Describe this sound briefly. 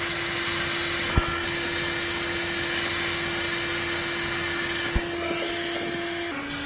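Milling machine drilling pre-drill holes into the cast-iron center housing of a Mazda 20B three-rotor rotary engine.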